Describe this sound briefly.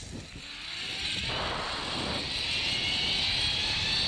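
Zipline trolley running along the steel cable.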